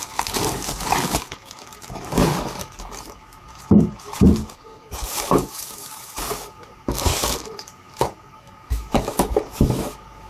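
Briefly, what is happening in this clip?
Plastic wrapping and bags crinkling and rustling as parts of a cordless rotary hammer are unpacked from their cardboard box. Several sharp knocks and thuds come as the box and parts are handled and set down.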